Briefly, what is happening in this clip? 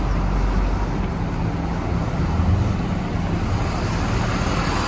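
City street traffic: a steady low rumble of vehicles.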